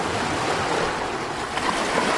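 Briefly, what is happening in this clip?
Ocean surf.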